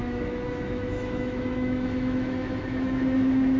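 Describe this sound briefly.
Inside a Class 319 electric multiple unit gathering speed. The whine of its GEC G315BZ DC traction motors rises steadily in pitch over the wheel and running rumble.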